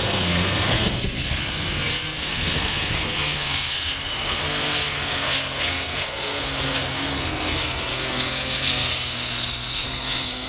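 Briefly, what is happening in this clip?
Super Stock pulling tractor's turbocharged diesel engine running flat out as it drags the weight sled down the track.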